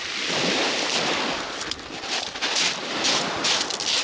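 Small waves washing in and out on a shingle beach: a steady rushing surf that swells and eases, with a scattering of short, sharp pebble clicks.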